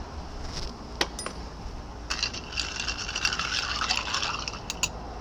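Ice cubes clinking and rattling against a glass mixing glass as a bar spoon stirs a cocktail, a dense run of clinks lasting about two seconds from about two seconds in. A couple of sharp clicks come before it and a few more as the spoon comes out near the end.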